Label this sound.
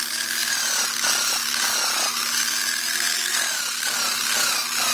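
angle grinder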